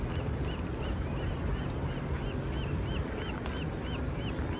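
A bird calling a long series of short, arched whistled notes, about three a second, loudest in the middle and stopping just before the end, over a steady low rumble.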